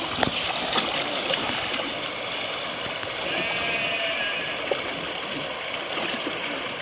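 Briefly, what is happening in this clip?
River water running over rocks, a steady rush that grows louder, with a few sharp clicks and knocks.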